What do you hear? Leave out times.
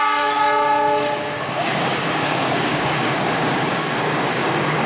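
Diesel-electric locomotive of a departing passenger train approaching.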